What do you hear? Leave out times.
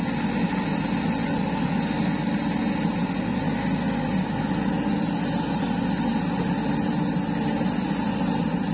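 JCB 3DX backhoe loader's diesel engine running steadily at close range, with no marked revving.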